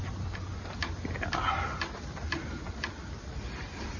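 A tall bamboo stalk being shaken by hand: a faint rustle of its leaves with light clicks, about two a second, as the stems knock together.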